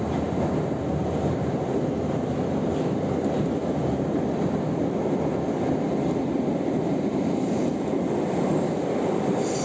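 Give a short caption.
Metro train of the 81-717/714 family running steadily on the line.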